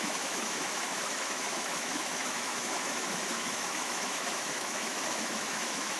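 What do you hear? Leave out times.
Shallow rocky stream running over stones and small cascades, a steady rush of water.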